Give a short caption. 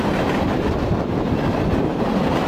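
Freight train cars rolling steadily past: continuous rumble and rattle of steel wheels on the rails.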